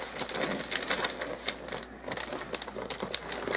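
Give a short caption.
Christmas wrapping paper crinkling and rustling as a gift box is wrapped and its sides folded and pressed down.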